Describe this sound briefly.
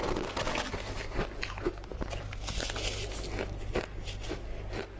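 Refrozen shaved ice being crunched and chewed in the mouth, a dense run of crisp crunches close to a clip-on microphone. A steady low hum runs underneath.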